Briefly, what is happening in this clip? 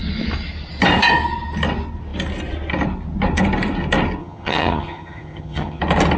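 Metal spoon and slotted skimmer scraping and clinking against a stainless steel bowl of molten pewter as surface oxides are skimmed off. There is a scatter of sharp metallic clinks, a few with a short ringing tone, and scraping between them.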